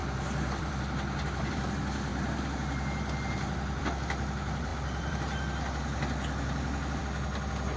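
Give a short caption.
Heavy diesel engine of a crawler excavator running at a steady idle while the machine works its arm.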